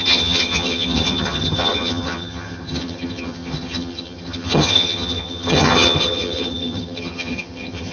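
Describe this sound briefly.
Small metal bell and chains of a hanging bird-cage toy jingling in repeated bursts, with a few sharper knocks from its wooden and plastic pieces.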